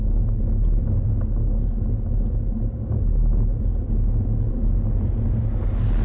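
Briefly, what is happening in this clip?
Steady low wind rumble on a bike-mounted camera's microphone.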